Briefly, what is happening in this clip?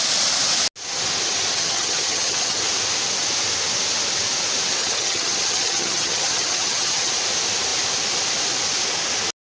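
Waterfall pouring over rock into a pool: a steady, loud rush of falling water.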